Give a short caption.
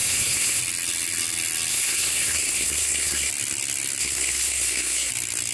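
Rear bicycle freehub's pawls ratcheting as the wheel freewheels.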